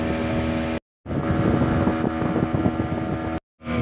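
Boat motor running steadily while the boat moves along the river. The sound cuts out completely twice, briefly: about a second in and near the end.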